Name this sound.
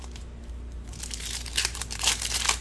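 card pack wrapper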